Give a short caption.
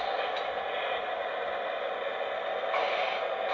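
O-gauge model trains running on three-rail track, giving a steady rolling wheel-and-rail noise.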